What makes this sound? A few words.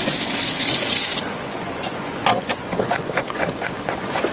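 sizzling food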